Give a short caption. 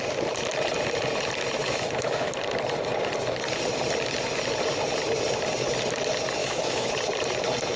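Mountain bike ridden fast, heard close up: steady tyre and wind noise, with the chain and bike rattling and sharp knocks over bumps on a dirt trail.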